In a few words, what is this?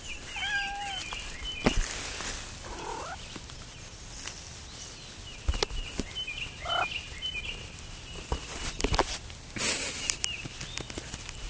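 cat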